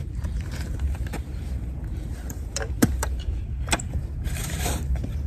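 Garden shovel digging into dry soil: a couple of sharp knocks about a second apart past the middle, then a short scraping crunch of the blade in the earth, over a steady low rumble.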